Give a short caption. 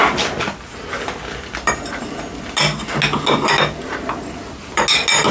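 Steel clinks and rattles from a milling-machine collet chuck as an end mill is seated in the collet and the collet nut is tightened with a spanner. There are a few single ringing clinks.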